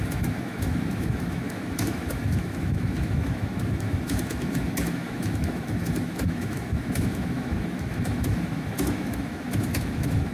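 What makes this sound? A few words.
keyboard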